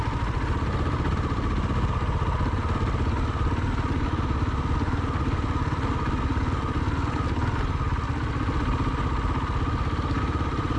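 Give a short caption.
Dirt bike engine running steadily while the bike is ridden off-road.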